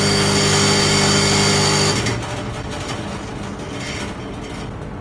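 Steady mechanical hum and buzz of a small motor running, a few fixed low tones with a thin high whine on top, that cuts off about two seconds in. A quieter hiss follows.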